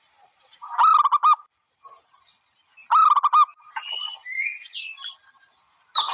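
Zebra dove calls, as used for lure playback: three bursts of rapid staccato cooing notes, the last near the end the longest and loudest. Between the bursts come short, thinner rising chirps.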